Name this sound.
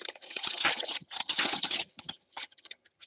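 card pack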